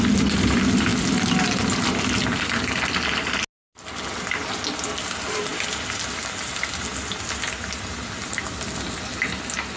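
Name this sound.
deep frying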